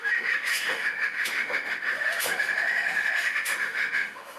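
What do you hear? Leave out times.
Laughing kookaburra calling.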